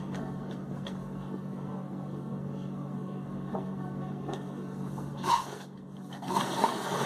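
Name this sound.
sewing machine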